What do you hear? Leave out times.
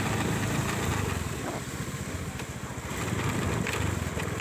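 Small motor scooter's engine running unevenly at low speed as it rides through shallow floodwater, with scattered sharp splashing and clicking sounds.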